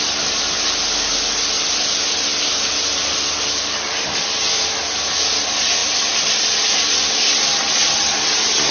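Kärcher electric pressure washer spraying a high-pressure jet of water onto a garden chair: a steady, loud hiss with the machine's motor humming steadily underneath.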